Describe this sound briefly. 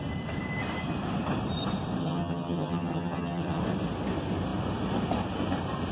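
Intermodal freight cars rolling past on the track: a steady rumble of steel wheels on rail.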